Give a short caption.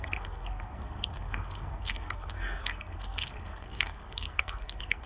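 Small dog chewing and crunching raw chicken on the bone: an irregular run of crunches and sharp clicks of teeth on bone.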